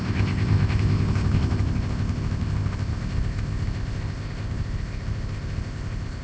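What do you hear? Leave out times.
Small diesel engine of a Carrier ComfortPro truck auxiliary power unit running steadily.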